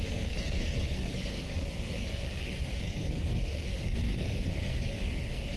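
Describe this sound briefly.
Water sprayers of a pole-and-line tuna boat hissing steadily onto the sea, over a low rumble from the boat and wind on the microphone.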